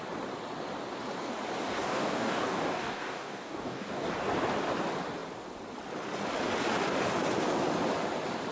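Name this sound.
ocean waves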